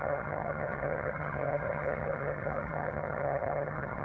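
Kenwood TS-480HX HF mobile transceiver receiving a weak distant station on single sideband: a faint voice buried in steady radio hiss from the rig's speaker, with truck road and engine rumble underneath.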